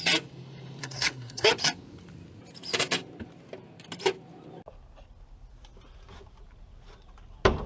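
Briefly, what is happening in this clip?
Cordless drill driving screws into a wooden fence.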